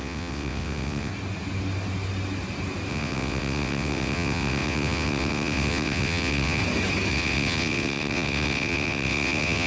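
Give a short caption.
JR E235 series 1000 electric train pulling out and accelerating past along the platform.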